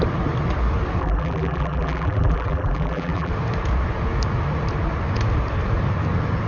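Tabletop nail dust collector's fan running with a steady whir, with scattered small sharp clicks as nippers pop rhinestones off gel nails.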